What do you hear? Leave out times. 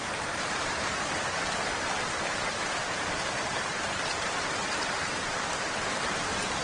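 Steady rain falling: an even hiss with scattered single drop impacts.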